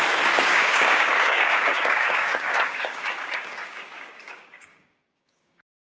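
Audience applauding, a dense patter of many hands clapping that thins out and fades away over about two seconds before it stops.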